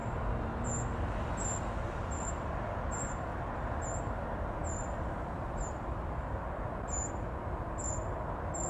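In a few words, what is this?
chirping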